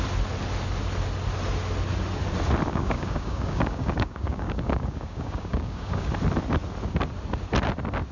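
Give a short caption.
Truck driving, heard from inside the cab.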